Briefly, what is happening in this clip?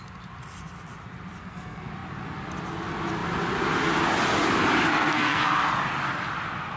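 Fendt 936 Vario tractor running steadily while pulling a slurry tanker with a 30-metre trailing-hose spreading boom.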